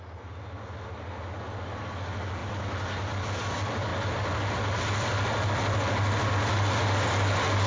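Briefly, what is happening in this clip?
Freight train passing at track speed.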